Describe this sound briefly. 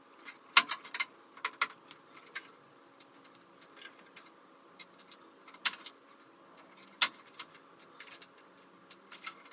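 Scattered small clicks, taps and knocks of hands fitting a router mount onto a CNC machine's aluminium C-beam Z-axis carriage, metal and plastic parts knocking together.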